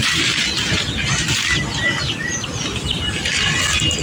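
Leaves and branches of a lemon tree rustling in several short bursts as they are pushed aside and handled, with birds chirping in the background.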